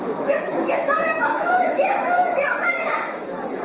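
A group of schoolchildren speaking in unison in a choral-speaking performance, their voices rising and falling in pitch, with a short pause near the end.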